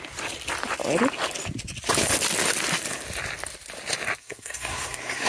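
Footsteps crunching on a gravel path, with a louder scraping scuff about two seconds in.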